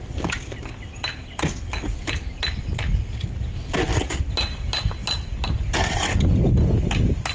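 Irregular sharp metallic taps and clinks, some with a brief high ring, like masonry hand tools striking stone. About six seconds in they come thicker, mixed with rough scraping.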